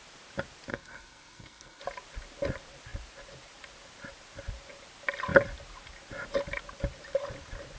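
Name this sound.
underwater clicks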